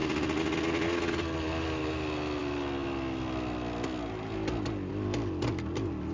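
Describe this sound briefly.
1978 Yamaha DT 125 MX's single-cylinder two-stroke engine, ridden under load.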